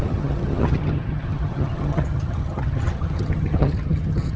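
Toyota FJ Cruiser driving on a deep-sand trail: a steady low rumble of engine and tyres with wind buffeting the microphone, broken by frequent short knocks and rattles from the rough going.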